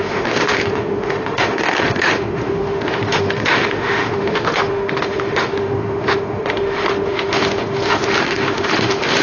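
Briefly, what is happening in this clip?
Plastic courier mailer bag crinkling as it is handled and cut open with scissors, with many small sharp crackles and snips. A faint steady hum runs underneath.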